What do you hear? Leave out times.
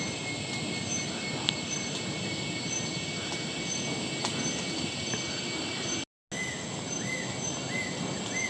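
Tropical forest ambience: a steady, high-pitched insect drone made of several held tones.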